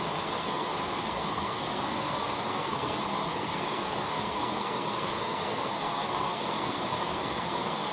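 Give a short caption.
Water spraying steadily from a rinse hose wand onto a freshly dipped part over a hydrographics tank, rinsing off the film residue.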